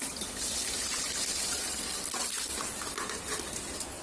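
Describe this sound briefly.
Hot fish curry being poured from a cooking pot into a stainless steel bowl.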